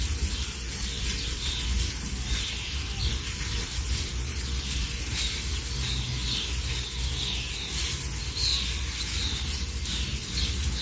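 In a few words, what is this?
sizzling meat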